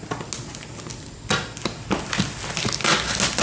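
Cardboard parcel wrapped in plastic and packing tape being handled to open it: a string of sharp crackles and taps of the plastic and tape, most of them in the second half.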